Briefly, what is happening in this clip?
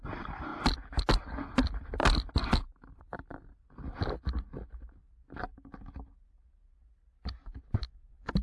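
Handling noise on the action camera: scraping and sharp knocks against the camera close to its microphone.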